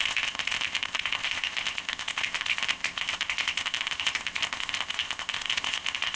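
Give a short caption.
Steady, fast typing on a Matrix 2.2 mechanical keyboard with an aluminium plate, lubed retooled black linear switches (Krytox 205g0) and GMK Metropolis keycaps, on a desk pad.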